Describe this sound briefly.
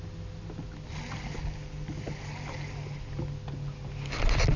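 A steady low hum on a bass boat.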